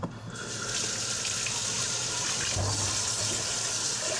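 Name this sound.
water tap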